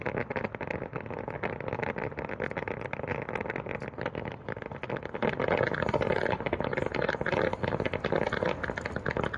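Fireworks display: a dense barrage of aerial shells bursting into crackling stars, a continuous rapid crackle of many small reports. It grows louder about five and a half seconds in.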